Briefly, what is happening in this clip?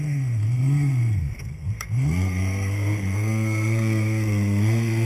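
Off-road 4x4's engine pulling under load through deep snow.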